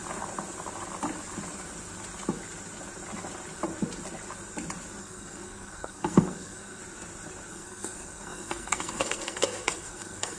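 Wooden spoon stirring a simmering soup in an aluminium stockpot: light scattered knocks of the spoon against the pot over a steady low bubbling hiss, the loudest knock about six and a half seconds in.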